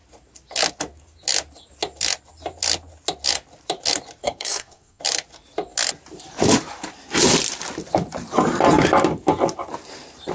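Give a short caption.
Ratchet clicking in a slow, fairly even run as the nut on the tractor's starter solenoid terminal is undone.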